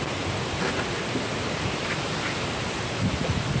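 Wind rushing through tall meadow grass and on the microphone, a steady hiss with a few faint ticks and low buffeting near the end.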